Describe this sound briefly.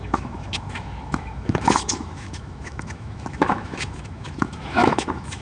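Tennis rally on a hard court: sharp pops of the ball coming off racket strings.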